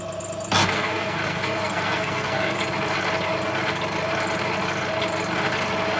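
Myford Super 7 metal lathe running in reverse under its motor, with the half nut engaged to back the threading tool out along the thread. It is a steady machine hum with a sharp knock about half a second in, after which it runs louder.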